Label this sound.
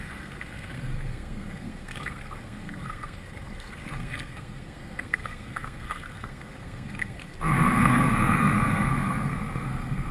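kayak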